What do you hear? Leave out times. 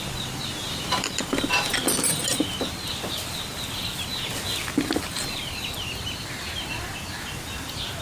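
A bird chirping rapidly in the background, a long series of quick high chirps through the first two-thirds.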